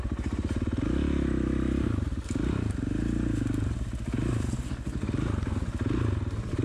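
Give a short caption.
A 2019 KTM 450 XC's single-cylinder four-stroke engine running under load on a dirt trail.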